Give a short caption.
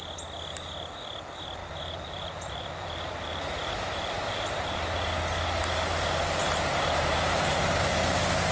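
A diesel-hauled passenger train approaching and passing at speed.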